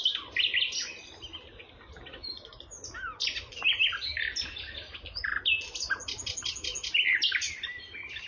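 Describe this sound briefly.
Several songbirds singing.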